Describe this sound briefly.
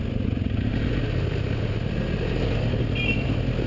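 Quad bike engine running as the ATV rides along a muddy track, heard from on board the machine, its pitch rising and falling a little with the throttle.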